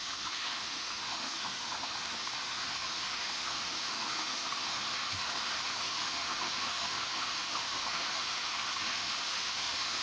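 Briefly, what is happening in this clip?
Marinated chicken pieces shallow-frying in oil in a non-stick frying pan over low heat.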